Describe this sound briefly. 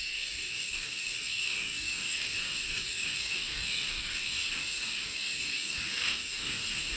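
Mountain bike rolling down a rough, rutted dirt track, a steady noise of tyres and rattling bike.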